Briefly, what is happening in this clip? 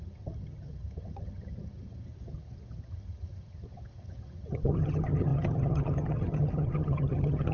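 Scuba diver's breathing heard underwater through the camera housing.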